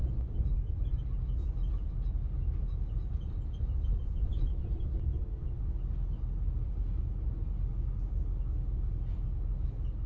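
Steady low rumble of a moving coach bus, engine and road noise heard from inside the passenger cabin.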